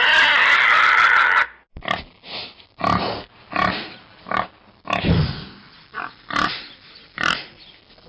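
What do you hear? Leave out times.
Pigs grunting and squealing in several separate takes with short breaks between them; the cries rise and fall in pitch.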